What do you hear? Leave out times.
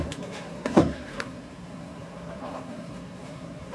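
Cardboard model-kit box being handled and its lid opened.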